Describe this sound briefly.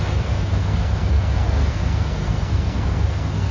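A boat under way: a steady, low engine rumble mixed with water washing past the hull and wind buffeting the microphone.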